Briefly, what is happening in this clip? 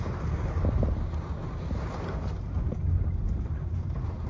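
A vehicle moving on a rain-soaked road, heard from inside the cabin: a steady low rumble of engine and road noise, with a deeper engine hum for the first moment.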